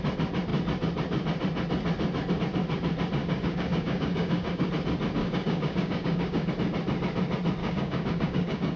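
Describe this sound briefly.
Narrow-gauge steam train running along the line, with a steady rumble of wheels on the track and the locomotive working, heard from the front of the locomotive.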